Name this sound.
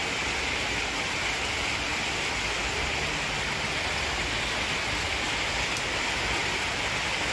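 noise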